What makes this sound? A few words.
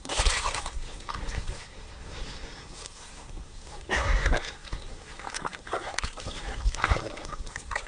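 water splash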